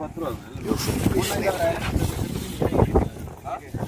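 People talking, with wind rumbling on the microphone.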